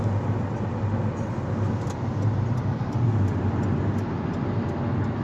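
Steady road and tyre noise with a low engine hum, heard inside a car cabin moving at highway speed.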